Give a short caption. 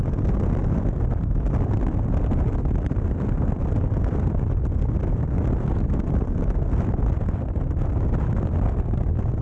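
Steady rush of wind buffeting the microphone, mixed with the running V-twin engine and tyre noise of a Harley-Davidson Ultra Limited cruising at highway speed.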